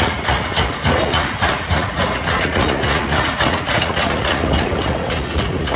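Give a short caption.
Demolition excavator working on a concrete building: its diesel engine runs under a rapid, continuous clatter of knocks and crunches as concrete and rubble are broken and fall.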